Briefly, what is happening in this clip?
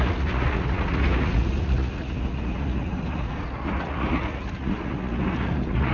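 Wind rushing over an action camera's microphone, mixed with the rumble of mountain bike tyres rolling over a dry dirt trail. The noise is steady and heavy in the low end.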